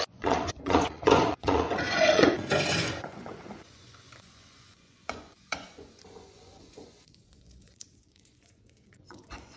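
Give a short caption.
Kitchen handling sounds of cooking raw mangoes: a quick run of sharp knocks and clatter against the board and pot.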